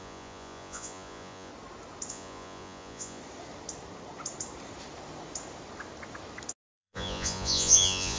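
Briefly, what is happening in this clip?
Pale thrush calling, in three edited clips.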